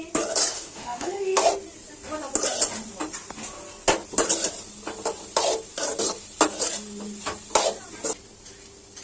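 A perforated steel ladle scraping and knocking against an aluminium kadai as dry-fried crumbled goat blood is stirred, in irregular strokes about one or two a second. The strokes stop about eight seconds in.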